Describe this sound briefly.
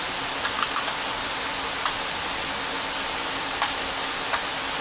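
A handful of short clicks from computer input.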